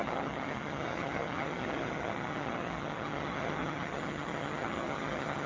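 Diesel shunting locomotive running and moving off at a distance, heard as a steady rumble under wind on the microphone.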